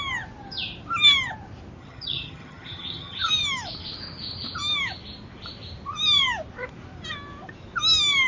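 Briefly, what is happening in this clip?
A calico kitten meowing over and over.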